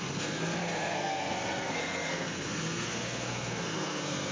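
Massey Ferguson tractor's diesel engine working under load, pulling a trolley loaded with earth through soft, dug-up ground. The engine runs steadily, its note rising and falling.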